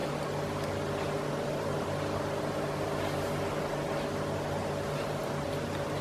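Steady low room hum, a machine-like drone with a few faint steady tones and no distinct handling sounds.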